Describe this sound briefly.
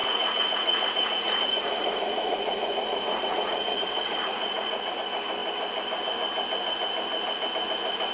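Hoover Dynamic washing machine on its first intermediate spin with a heavily sudsed load in a sudslock: the drum motor runs with a steady high whine over a rumble.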